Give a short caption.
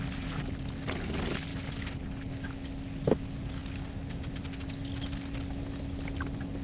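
Garden hose spraying water to rinse out an RV's underside waste-valve bay.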